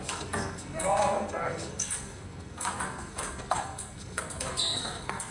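NEXY plastic table tennis ball being struck back and forth in a rally: a rapid, irregular series of sharp clicks as it hits the paddles and bounces on the table, with more taps from play at nearby tables.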